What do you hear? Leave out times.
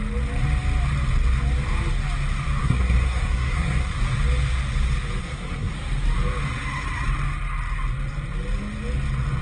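Turbocharged Toyota 1JZ straight-six in a drifting Corona wagon, revs rising and falling again and again, heard from outside on the roof under a heavy low rumble of wind on the microphone.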